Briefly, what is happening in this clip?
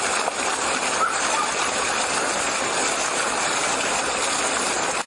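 Steady rushing, hissing noise of water, even throughout.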